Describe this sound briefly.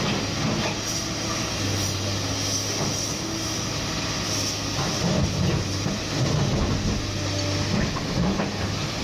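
Sany SY215C excavator's diesel engine running with a steady low drone and hiss as it works its boom and bucket.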